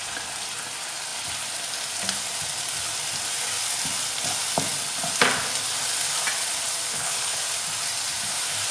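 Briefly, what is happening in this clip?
Chopped onion and ground chilli, ginger and garlic paste sizzling in hot oil in a non-stick pan, stirred with a spatula that now and then clicks against the pan.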